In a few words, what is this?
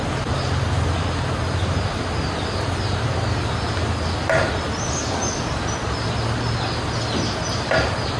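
outdoor ambience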